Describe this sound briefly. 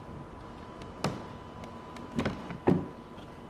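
Plastic engine cover of an Audi Q7 3.0 TDI being pulled up off its mounts: a string of sharp plastic knocks and pops, about eight in all.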